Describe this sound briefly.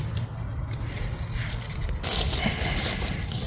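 Dry leaves and pine needles rustling and crackling as gloved hands dig through the leaf litter to pull up mushrooms, with scattered small snaps.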